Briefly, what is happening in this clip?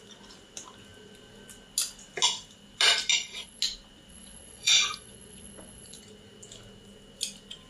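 Fork and knife clinking and scraping on a white ceramic plate as a Weisswurst is cut, in a handful of separate sharp clinks.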